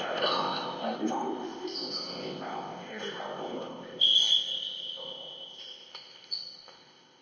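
Basketball game in an echoing sports hall: ball bouncing and shoes squeaking on the court amid voices, then about halfway through one loud referee's whistle blast that stops play. A few short squeaks follow as the hall quietens.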